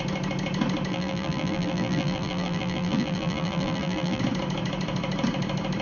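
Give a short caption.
Reichelt Stirling hot-air engine running steadily while belt-driving a Märklin toy saw, with a fast, even mechanical clatter.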